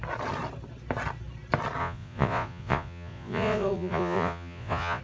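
A wooden spoon scrapes sliced cucumbers off a plastic cutting board into a bowl: short scraping rustles and sharp taps as the spoon knocks the board and the slices drop in. A brief hummed vocal sound comes about three and a half seconds in.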